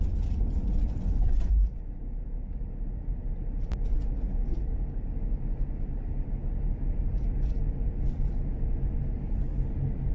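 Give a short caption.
A car driving on the road, with a low road and engine rumble and scattered small knocks.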